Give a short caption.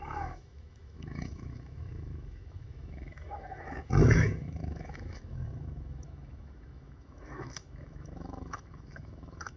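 A tiger makes low, rough roar-like calls with strained, gasping in-breaths.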